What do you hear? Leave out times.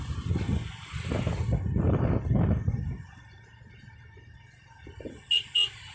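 Road traffic heard from a moving two-wheeler: motorcycle and scooter engines with wind and tyre rumble.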